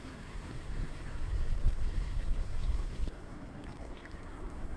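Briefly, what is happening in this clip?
A run of light clinks with short ringing tones, several in quick succession.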